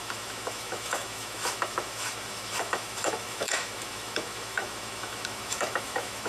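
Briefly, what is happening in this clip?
Hand screwdriver turning the 10-32 cover screws of a Fispa SUP150 mechanical fuel pump, drawing them down evenly: irregular sharp clicks and ticks as the blade seats in the screw slots and the screws turn.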